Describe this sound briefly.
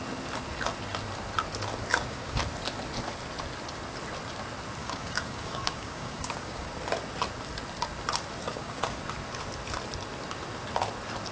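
A buck deer eating grain scattered on the ground.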